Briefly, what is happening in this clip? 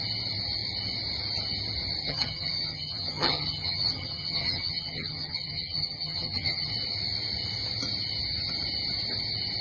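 Steady, high-pitched chorus of insects.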